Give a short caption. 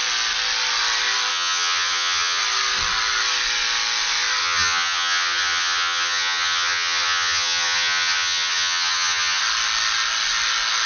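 Cordless electric hair trimmer running steadily while trimming hair along the side of the head, with a few soft low knocks.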